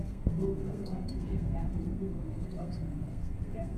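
Felt-tip marker squeaking on a whiteboard in short, irregular squeaks as words are written, over a low steady hum.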